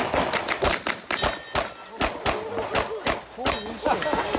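Rapid pistol fire from a practical-shooting stage run, shots coming about four a second with steel targets ringing between them. The shooting stops after about three and a half seconds, and voices follow.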